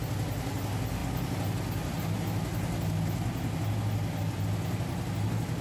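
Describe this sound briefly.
Large touring motorcycle's engine running at a low, steady idle as the bike creeps forward at walking pace.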